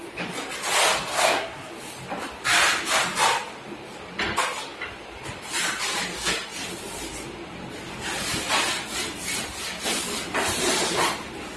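Flat steel putty blade scraping wet wall putty across a plastered wall in short strokes, some in quick runs of two or three.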